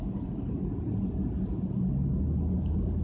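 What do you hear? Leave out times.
Cabin noise of a 2004 Nissan Y50 Fuga 350GT on a rain-soaked road: a steady low drone of its 3.5-litre V6 and the running gear. A few brief clicks sound over it.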